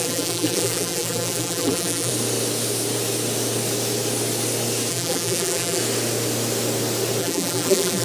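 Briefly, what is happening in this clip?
Gravity-feed paint spray gun hissing steadily with compressed air as a coat is sprayed, over a steady low hum.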